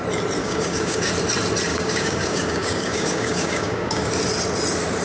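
A wire whisk stirring a thick béchamel sauce in a stainless steel pan: steady, quick rasping and rubbing as the wires scrape the pan, with seasoning being mixed into the nearly finished sauce.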